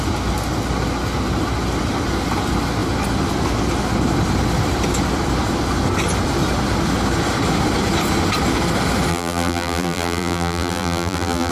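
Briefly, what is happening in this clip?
TU2 narrow-gauge diesel locomotive's engine running as it moves slowly past, a steady low rumble that grows louder as it comes close, with a few sharp clicks and knocks from the wheels and track.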